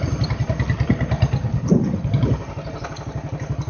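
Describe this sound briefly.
Royal Enfield Bullet single-cylinder engine running under way at a steady exhaust beat.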